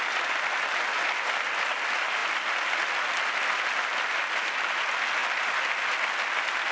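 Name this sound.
crowd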